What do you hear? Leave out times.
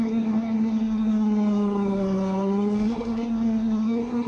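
Cooling fans of a BMC Procity city bus, heard from inside the cabin, humming as a loud steady drone with a regular pulsing beat.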